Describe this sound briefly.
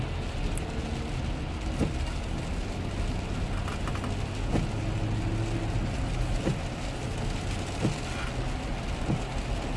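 Steady low road rumble inside the cabin of a 2007 Lexus LX 470 driving on a wet highway, from the engine and new Michelin Defender all-season tyres on wet pavement.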